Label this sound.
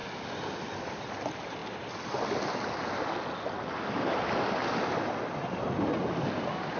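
ocean waves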